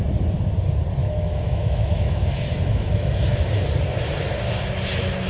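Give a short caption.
Airbus A340-300's four CFM56 turbofan engines running on the landing roll: a steady jet rumble and hiss.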